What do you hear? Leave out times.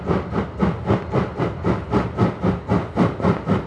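Class C57 steam locomotive working past.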